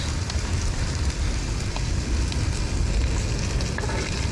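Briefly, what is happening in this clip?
Shrimp and vegetables sizzling steadily as they fry in a cast-iron skillet, with a metal spatula clinking and scraping against the pan now and then as they are stirred.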